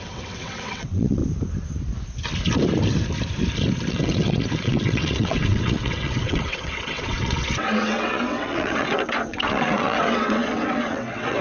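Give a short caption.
Water poured from a large plastic can into a big metal cooking pot of chopped vegetables.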